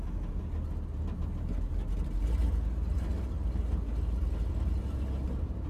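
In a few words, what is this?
truck engine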